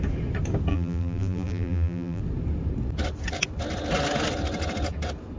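Industrial sewing machine topstitching a vinyl-covered tube handle: light needle and feed clicks, with a short, quiet run of the machine about four seconds in.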